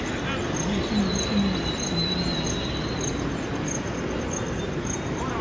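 An insect chirping, short high chirps about twice a second, over steady outdoor background noise.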